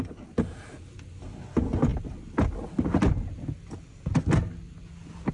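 Plastic clicks and knocks from an infant car seat being handled and fitted onto its base in a car's back seat: a scatter of sharp knocks, the loudest two about three and a half and nearly four and a half seconds in.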